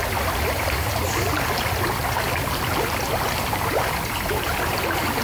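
Forest stream babbling and trickling steadily, with many small splashing ticks over a low rumble.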